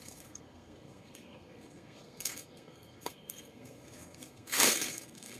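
A leather travel bag being handled and opened: a few faint light clicks from its zipper hardware, then a short loud rustle about four and a half seconds in as the main compartment is spread open over its plastic bubble-wrap stuffing.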